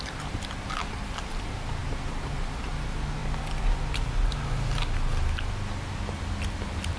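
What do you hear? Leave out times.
Close-miked chewing and biting of a person eating: soft mouth clicks and small crisp bites scattered throughout.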